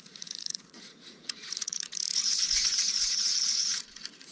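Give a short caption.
Fly reel's drag ratcheting in a string of short high buzzing bursts as the drag is adjusted.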